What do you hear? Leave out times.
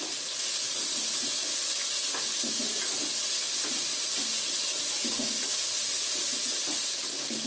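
Diced tomatoes and onion frying in oil in an aluminium pot, a steady sizzle.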